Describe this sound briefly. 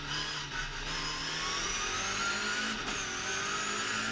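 BMW 2002 ti's four-cylinder engine under hard acceleration, heard from inside the car.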